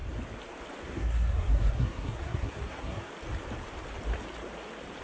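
Shallow, stony river rushing over rocks, heard from a handlebar-mounted camera on a bike being pushed through the water, with low rumbling bumps and buffeting that are loudest about a second in.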